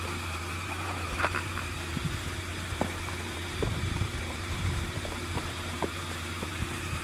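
Steady low engine hum with a few faint clicks over it.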